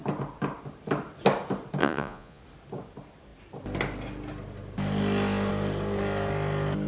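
Knocks and clicks of a tamper and metal portafilter as coffee is tamped and the portafilter is locked into the group head. About four seconds in, the home espresso machine's pump starts a steady hum, which gets louder a second later as it pulls a shot into two glasses.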